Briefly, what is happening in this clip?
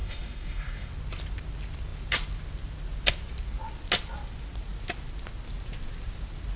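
A shovel digging into leaf-covered woodland soil.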